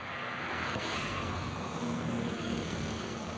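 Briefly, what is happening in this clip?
A motor vehicle passing by.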